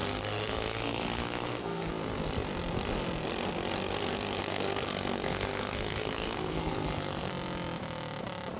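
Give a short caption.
Onboard sound of a racing go-kart's small engine at speed on a dirt oval.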